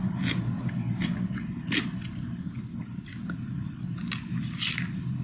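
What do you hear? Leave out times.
A person biting into and chewing raw cucumber.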